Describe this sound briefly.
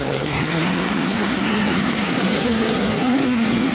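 Loud, steady wind rushing over a hang glider's wing-mounted camera in flight, with a low drone that slowly rises and falls in pitch several times.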